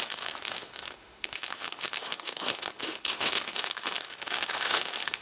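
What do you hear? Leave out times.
Thin clear plastic bags crinkling and rustling as they are handled and opened to take out miniature toy pieces.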